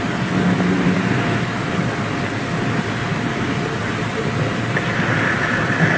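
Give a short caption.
A pause in a recorded Quran recitation: a steady murmur of room noise with faint voices in the background while the reciter is silent.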